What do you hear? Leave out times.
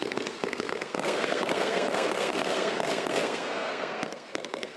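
A 50-shot firework barrage cake (Cube Fireworks 702 Crusader) firing.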